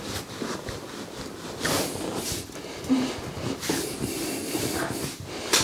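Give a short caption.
Hands massaging the back of the legs through stretchy leggings: uneven strokes of fabric rubbing and swishing, with a few soft knocks.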